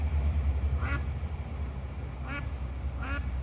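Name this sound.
duck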